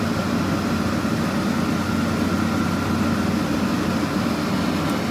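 Steady mechanical background hum with a faint thin high whine, unbroken and even, with no knocks or clicks.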